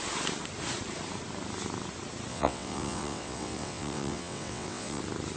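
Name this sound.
cat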